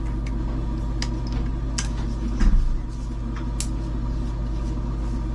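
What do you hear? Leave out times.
A steady machine hum runs throughout.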